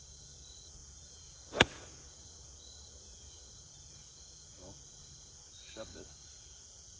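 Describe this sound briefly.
Golf iron striking a ball off the tee.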